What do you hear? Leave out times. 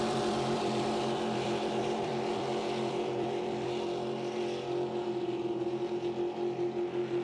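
Racing boats' engines running at full throttle: a loud, steady drone with one strong note.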